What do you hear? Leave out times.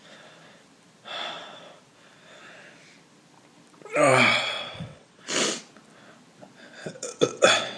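A man breathing hard and in pain from the burn of a Carolina Reaper pepper: short, sharp breaths at irregular intervals.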